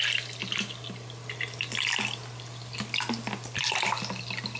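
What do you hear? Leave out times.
Water poured from a plastic bottle into a plastic shaker cup.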